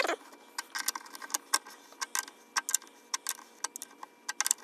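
Irregular light metallic clicks and clinks, a few a second, of a small adjustable wrench working the nut of a guitar's endpin output jack.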